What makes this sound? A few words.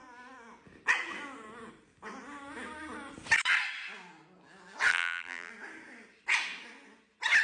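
dog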